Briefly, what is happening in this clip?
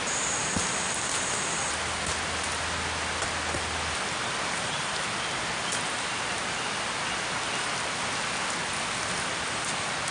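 Tropical forest ambience: a steady hiss with insects calling in high, steady tones that come and go, and scattered short clicks and knocks.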